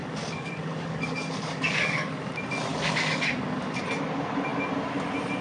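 Automated BRT bus running with a steady low engine hum. A short high beep repeats about every half second, and two brief bursts of hiss come about one and a half and three seconds in.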